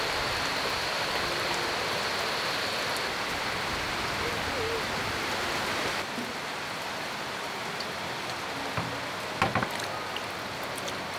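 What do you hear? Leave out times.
Steady rain falling.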